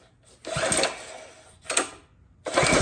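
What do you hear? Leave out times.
Predator 224cc single-cylinder four-stroke engine being pull-started with the choke on: repeated recoil-cord pulls, each a short burst of cranking.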